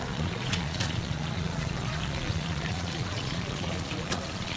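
Hot cooking oil sizzling and bubbling in a large flat iron pan as shami kababs fry, with a few sharp clicks and a low steady hum underneath.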